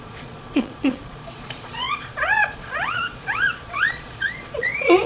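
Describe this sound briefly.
Newborn dachshund puppy crying as it searches for its mother: two low grunts.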